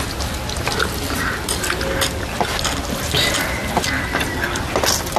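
Eating by hand: fingers mixing rice and duck curry on a steel plate, then biting and chewing a piece of duck meat. The sound is a scatter of small clicks and wet smacks.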